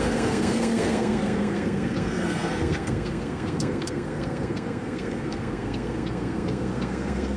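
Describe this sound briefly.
A car's engine and tyre noise heard from inside the cabin while driving.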